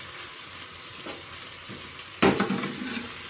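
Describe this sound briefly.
Pork and scallions sizzling in a frying pan, with a metal spatula scraping and knocking against the pan as it stirs.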